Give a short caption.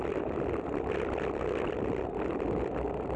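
Steady wind and road noise of a bicycle riding along a paved city street, picked up by a camera mounted on the bike, with frequent small rattles and clicks as it goes over the pavement.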